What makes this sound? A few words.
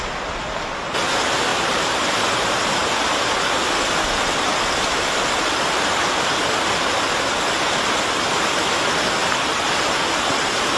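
floodwater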